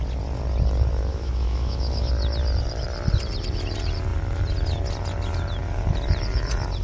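Outdoor chorus of small animals chirping high-pitched, in runs of rapid falling notes that come and go, over a steady low rumble.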